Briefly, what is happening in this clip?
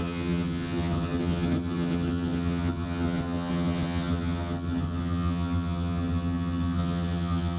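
A sport motorcycle's engine running under way with wind rushing over the microphone.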